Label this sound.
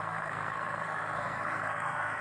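tractor engine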